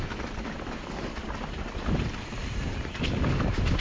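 Wind rushing over the microphone of a rider-mounted camera on a fast mountain-bike descent, with tyre noise over the trail and a few knocks from the bike on rough ground, swelling about two seconds in and again near the end.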